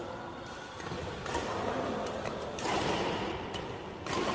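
Badminton rally: a few sharp racket strikes on a shuttlecock, roughly a second apart, with a louder rush of noise about three seconds in.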